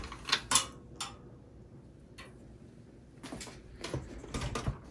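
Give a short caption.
Scattered clicks, taps and light metallic rattles of a steel desktop PC chassis and a flathead screwdriver being handled during disassembly.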